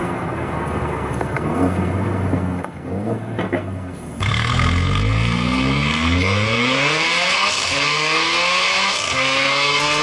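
Mercedes-AMG CLA 45's turbocharged inline four-cylinder engine and exhaust, revving up and down at first. Then, louder, it accelerates hard with the pitch climbing, broken by two upshifts, until it cuts off sharply near the end.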